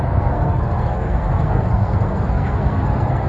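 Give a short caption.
Steady open-air background noise with a low rumble and a hiss.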